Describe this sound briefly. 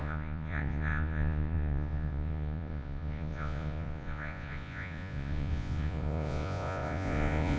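Racing saloon car engines passing on the circuit.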